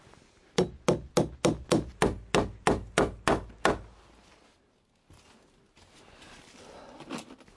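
Hammer driving nails into a wooden building frame: about a dozen quick, even blows, three or four a second, that stop about three and a half seconds in, leaving only faint background.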